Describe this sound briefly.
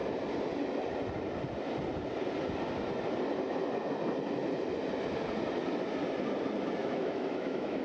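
Steam locomotive, the Merchant Navy class 4-6-2 No. 35028 Clan Line, passing at speed.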